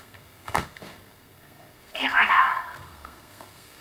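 A woman's single breathy, half-whispered word about two seconds in, with a faint click just before it; otherwise a quiet small room.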